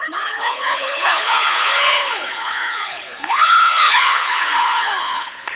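A group of high-pitched voices cheering and shouting encouragement at once, overlapping calls that swell and stay loud, peaking a little under three and a half seconds in.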